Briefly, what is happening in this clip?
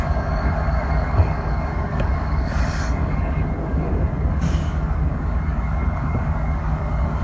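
BNSF diesel locomotive engine running with a steady low rumble.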